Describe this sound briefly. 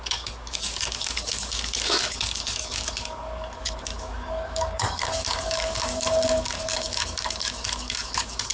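Small screwdriver driving the laptop cooler's screws back in.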